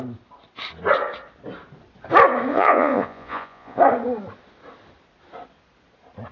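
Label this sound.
dog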